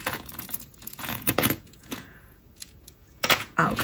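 Hands handling jewelry and its packaging: short bursts of crinkling and rustling with light clicks, a quieter pause in the middle, and more handling near the end.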